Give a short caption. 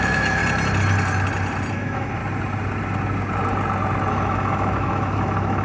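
Steady low drone of a vibratory pile-driving rig: a ThyssenKrupp MS-10 vibratory hammer and its diesel power unit running.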